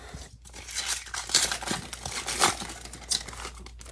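A Panini Prestige football card pack being torn open by hand, the wrapper crinkling and ripping in a string of short, irregular tears.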